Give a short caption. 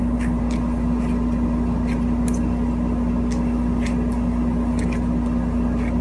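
Cloud slime being pressed and kneaded by hand, giving faint scattered soft clicks and crackles. A steady mechanical hum runs under it and is the loudest sound.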